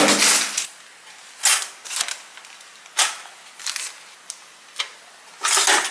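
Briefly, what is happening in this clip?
Kitchen handling sounds: a string of separate clicks, knocks and clinks of dishes, utensils and packaging.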